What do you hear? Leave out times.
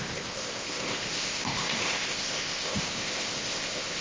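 Chopped liver and hot peppers sizzling as they fry in a hot pan: a steady high hiss.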